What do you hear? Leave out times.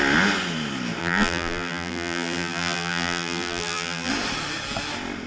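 Off-road racing engine on a dirt track, heard on board, revving up and falling away again and again as the machine accelerates out of corners and shifts or backs off, with wind and dirt noise over it.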